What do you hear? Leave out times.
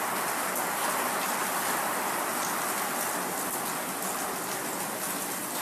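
Rain falling steadily.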